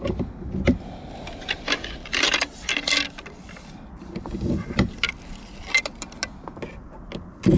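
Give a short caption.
Fishing gear being handled and set up: irregular clicks, clinks and knocks of metal and plastic parts.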